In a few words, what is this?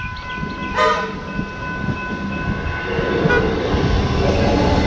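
train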